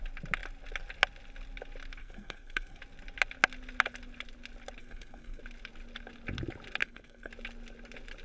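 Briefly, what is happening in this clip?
Underwater sound on a rocky seabed: a constant irregular crackle of sharp clicks, typical of snapping shrimp, over a steady low hum from a distant motor.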